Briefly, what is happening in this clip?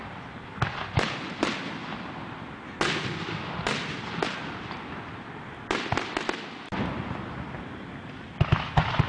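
Aerial fireworks shells bursting one after another.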